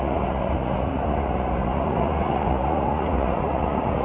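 Steady low background rush with no distinct events: room tone.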